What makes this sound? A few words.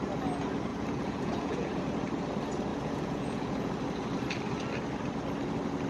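construction machinery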